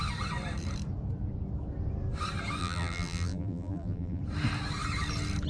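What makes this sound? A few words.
bird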